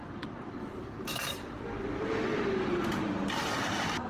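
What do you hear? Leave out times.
Iced-drink prep at a cafe counter: a spoon stirring and clinking in a plastic cup of ice and milk, with scattered clicks and knocks.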